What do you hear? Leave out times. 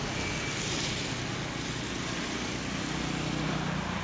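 Airbus A350-941 airliner on final approach with gear down.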